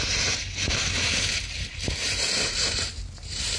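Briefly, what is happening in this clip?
Thin plastic bag crinkling and rustling in irregular bursts as it is handled, with a few sharp clicks.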